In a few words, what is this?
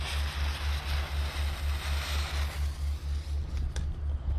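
machine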